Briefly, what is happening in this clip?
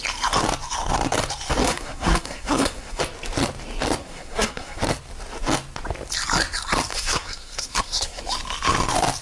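Crushed ice crunching between the teeth as it is chewed: a continuous run of loud, crisp, crackling crunches, picked up close by a clip-on microphone.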